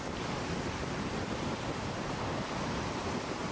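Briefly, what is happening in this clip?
Storm waves on a lake surging and breaking against a sloping rock revetment: a steady, loud rush of surf with no separate crashes standing out. Wind rumbles on the microphone underneath.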